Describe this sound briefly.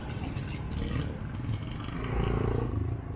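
Busy street traffic, motorcycles and cars running past with a steady low rumble.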